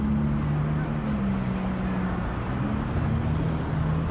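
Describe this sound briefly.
City traffic.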